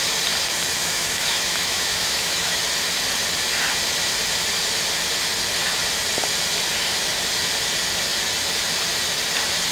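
Plastic welder's air stream hissing steadily at a constant level while a bead of welding rod is laid on a plastic headlight tab.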